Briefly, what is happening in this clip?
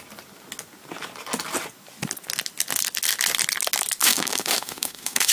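A Pokémon card booster pack wrapper being torn open and crinkled.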